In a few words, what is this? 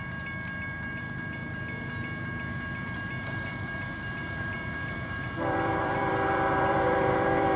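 train horn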